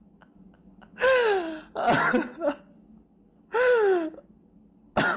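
A man laughing helplessly in four high-pitched bursts, each sliding down in pitch, with short quiet breaths between.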